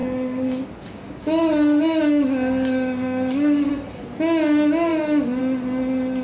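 A voice humming a short tune in repeated phrases, each wavering phrase ending on a long held note, with brief pauses between them.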